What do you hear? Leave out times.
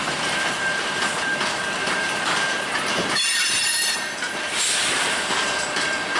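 Covered hopper grain cars of a long freight train rolling past: a steady rumble of steel wheels on the rail under a thin, steady high wheel squeal. A few brief louder screeches break in.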